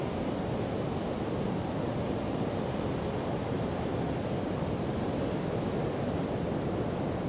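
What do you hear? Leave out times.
Sea surf breaking in several lines and washing up a sandy beach: a steady, unbroken roar of waves with no single breaker standing out.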